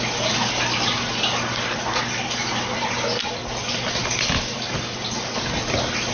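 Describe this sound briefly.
Aquarium filter outflow splashing and churning at the water surface, a steady running-water sound with a constant low hum beneath it. A few short sharp clicks come and go.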